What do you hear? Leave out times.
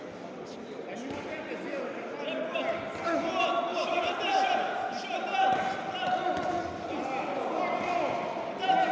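Voices shouting in a large echoing hall through a combat-sport bout, with sharp thuds of blows landing and feet on the mat scattered among them.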